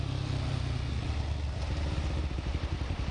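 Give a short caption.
Kawasaki Ninja 250's parallel-twin engine running under way, its pitch climbing and dropping repeatedly as the bike accelerates and shifts gears.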